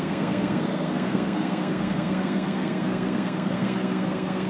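Boat engine running steadily while the boat is underway: a constant hum over a steady rushing noise.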